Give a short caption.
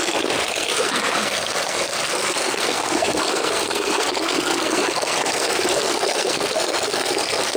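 Steady trickling, running water like a small stream.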